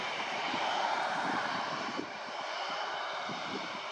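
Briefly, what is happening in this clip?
Jet engines of a JetBlue Airbus A320 running at low thrust as the airliner taxis on the runway.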